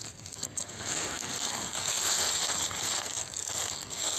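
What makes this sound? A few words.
leaf litter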